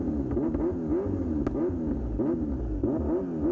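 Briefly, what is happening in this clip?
Motorcycle engine revving up and down over and over, its pitch rising and falling in quick sweeps.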